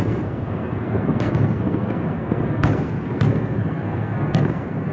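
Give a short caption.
Aerial fireworks display: a continuous run of shell bursts, deep booms overlapping one another.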